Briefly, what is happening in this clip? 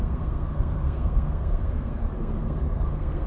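Low, uneven rumble of wind buffeting the microphone, with small birds chirping faintly in several short runs of quick high notes.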